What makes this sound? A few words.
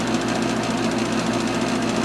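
machine hum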